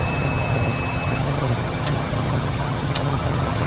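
Infrared BGA rework station's cooling fan running with a steady whir and hum, cooling the logic board after the reflow. A steady high tone cuts off about a second in, followed by a few light clicks.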